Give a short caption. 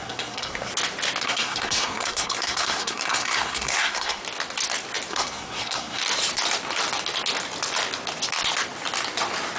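Yu-Gi-Oh trading cards and their booster-pack wrapper being handled: a run of sharp clicks, snaps and light rustling.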